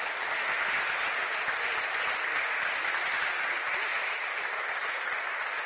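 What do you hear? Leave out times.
An audience in a large hall applauding.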